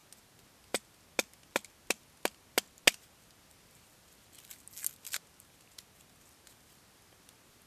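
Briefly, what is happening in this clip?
Small axe chopping and carving a green wooden stake.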